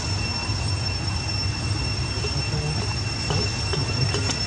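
Steady high-pitched insect drone over a low rumble, with a few faint clicks near the end.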